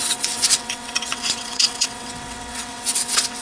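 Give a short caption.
Hand screwdriver driving wood screws through a quilt rack's wooden end upright into a closet rod: irregular small clicks, ticks and rubbing scrapes from the screwdriver and the wood.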